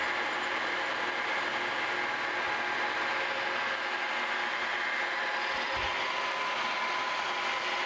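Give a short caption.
Vertical milling machine running, its 1/4-inch end mill feeding down into a clamped metal plate to cut clearance for a cap screw head: a steady motor and spindle hum with cutting noise.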